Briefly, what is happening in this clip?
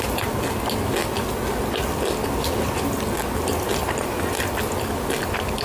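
Close-miked chewing with many short, sharp crunches of crispy fried salted fish eaten with rice.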